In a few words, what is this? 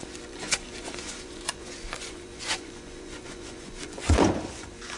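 ratchet wrench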